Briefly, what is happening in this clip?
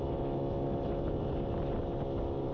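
Small outboard motor running at a steady, unchanging speed, driving an inflatable boat through choppy water.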